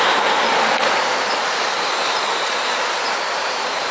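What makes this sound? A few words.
ambience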